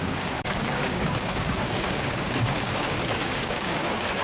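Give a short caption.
Steady rain falling.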